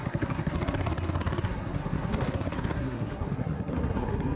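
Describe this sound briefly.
Go-kart engine running under throttle while the kart is driven through the corners, heard from the driver's seat, with a rapid, even pulse of firing strokes.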